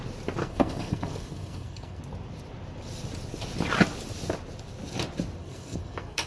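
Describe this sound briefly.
Scattered knocks and clicks over a steady background hiss.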